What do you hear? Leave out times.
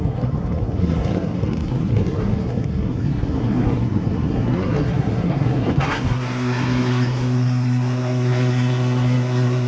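Single-engine light aircraft's engine and propeller running steadily, heard from inside the cabin with a constant rush of air.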